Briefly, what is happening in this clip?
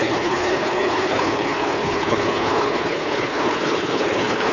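Big wheeled tractor's diesel engine revving hard in repeated surges, with a high whine that rises and falls with the revs, as the tractor works in deep mud.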